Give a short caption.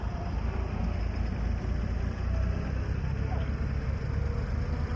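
Massey Ferguson 260 tractor's diesel engine running steadily under load while it pulls a trolley heaped with sand over a rough dirt track.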